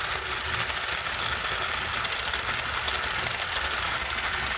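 Battery-powered Trackmaster 2 toy train motors and gearboxes whirring and rattling steadily, two engines pushing against each other on plastic track.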